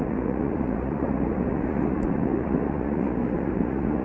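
Steady low background noise, a constant even rumble with no distinct clicks standing out.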